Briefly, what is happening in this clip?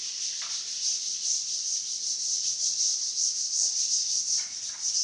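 Cloth wiping chalk off a blackboard.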